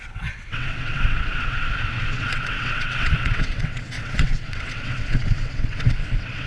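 Mountain bike riding fast down a gravel trail: a steady rumble of tyres and wind on the camera microphone, with frequent knocks as the bike hits bumps and a steady hiss over it. It starts quieter and picks up about half a second in.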